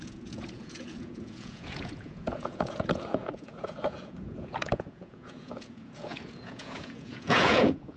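Scattered sharp knocks and clicks from fishing tackle against the boat as a hooked catfish is brought alongside, over a low steady background. Near the end comes a short, loud rush of noise about half a second long.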